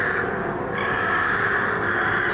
Ringing bells and crows concert during Easter period.
From my window confinement time.
AT4021 in ORTF, Sound device Mixpre6 no processing.